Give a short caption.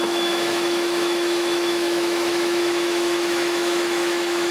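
Hoover Portapower 800 (S1248) portable 800-watt vacuum cleaner running steadily, its motor giving one even whine over a rush of air as it sucks through the hose and wand over carpet.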